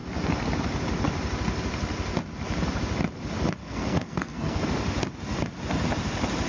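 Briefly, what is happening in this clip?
A motorcycle engine idling steadily, with distant fireworks bursting.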